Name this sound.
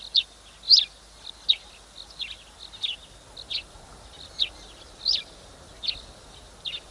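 bird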